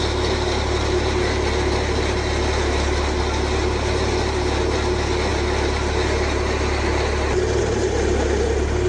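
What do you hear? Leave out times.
Farm tractor's diesel engine running steadily, driving a tractor-mounted post hole auger boring into the soil.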